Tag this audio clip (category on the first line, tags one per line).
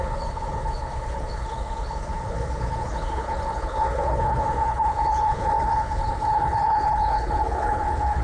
Soundscapes > Nature
nature
soundscape